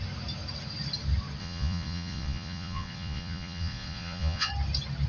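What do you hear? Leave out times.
Wire whisk stirring beaten eggs in a glass bowl, with a few light clinks of the whisk against the glass.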